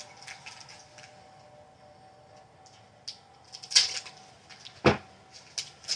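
Small plastic bag of diamond-painting beads being cut open with scissors and handled: faint clicks and rustles, a sharp snip about three and a half seconds in, then a short knock about a second later as the scissors are laid on the table.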